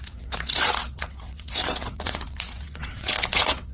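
Crinkling and tearing of a trading-card pack wrapper as it is opened, in three or four short bursts with pauses between.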